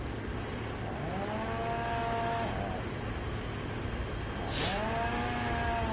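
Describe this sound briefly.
Engine noise at a fire scene: a steady rumble.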